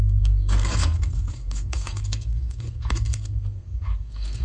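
A soft plastic card sleeve crinkling and scraping as a trading card is slid into it and handled, in several short rustles over a low steady hum.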